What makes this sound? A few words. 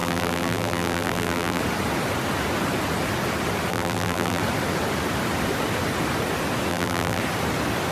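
waterfall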